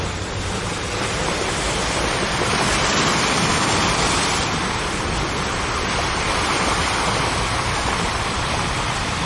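Steady rushing noise like surf, swelling about three seconds in and easing off again.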